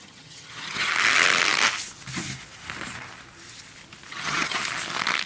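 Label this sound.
ice crunch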